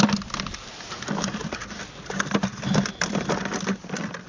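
A mackerel flapping in a plastic bucket: bursts of rapid slaps and knocks against the plastic, with a hollow drumming, coming in several spells a second or so apart.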